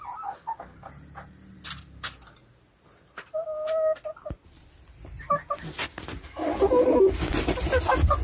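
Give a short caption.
Bantam Cochin chickens clucking in short runs of notes.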